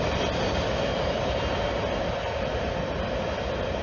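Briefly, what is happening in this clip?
Tail end of a mixed freight train rolling away on welded rail: the steady rumble of its wheels fades as the last cars recede.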